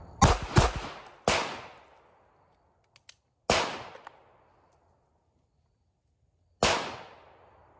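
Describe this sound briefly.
Gunshots at a shooting range: about ten sharp reports at irregular intervals, some in quick pairs, each ringing out briefly.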